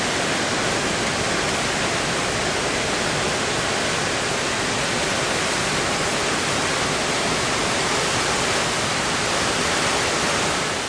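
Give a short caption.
Steady rushing noise of ocean surf breaking at a reef, with no distinct individual sounds.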